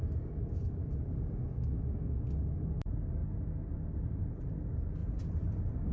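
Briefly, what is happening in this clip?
Road and engine noise heard inside a moving car's cabin: a steady low rumble, with a few light clicks.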